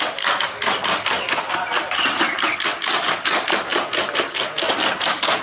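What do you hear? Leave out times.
Light, rapid, uneven clicking and tapping from a Unitree Go2 quadruped robot dog walking on its front legs: feet tapping on stone steps, with clicks from its leg joints.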